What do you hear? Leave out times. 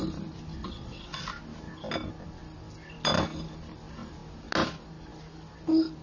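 A spoon clinking and scraping against a glass mixing bowl while stirring a wet egg and chopped malunggay mixture: a few scattered clinks.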